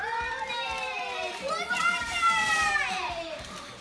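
Girls' excited voices in two long, drawn-out wordless cries, each sliding slowly down in pitch, the second louder, as a present is unwrapped.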